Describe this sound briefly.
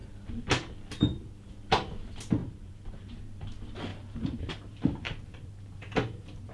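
Irregular clicks and knocks of hands and tools working on a motorcycle, about a dozen scattered through.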